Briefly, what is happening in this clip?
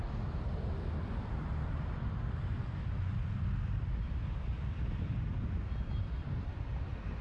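Steady low rumble of a car driving in road traffic: engine and tyre noise with wind on the microphone.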